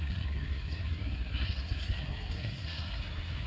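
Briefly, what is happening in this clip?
Outdoor wind buffeting a handheld microphone: a fluctuating low rumble.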